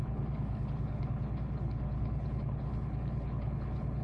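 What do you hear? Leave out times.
Semi truck's diesel engine pulling a loaded rig uphill, heard from inside the cab as a steady low drone.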